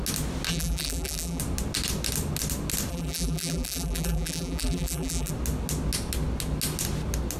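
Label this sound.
fingernail tapping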